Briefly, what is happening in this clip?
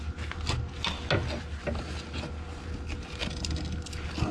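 A large wrench clicking and scraping on the metal canister of an Oliver 1855 tractor's spin-on transmission lube filter as the filter is broken loose and unscrewed, with scattered sharp metal clicks.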